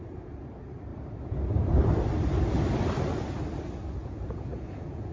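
Ocean surf breaking and washing up the beach, with wind buffeting the microphone; a wave surges loudly about one and a half seconds in, then slowly eases.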